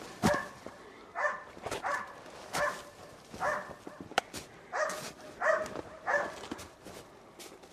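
East Siberian laika barking over and over at a steady pace, about one bark every two-thirds of a second, with a short break midway. Sharp clicks fall in between the barks.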